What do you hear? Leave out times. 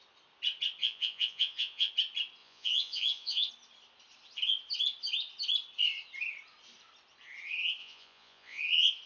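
Dawn chorus of several songbirds, with overlapping chirps and trills, a quick run of repeated notes, and short sweeping whistles.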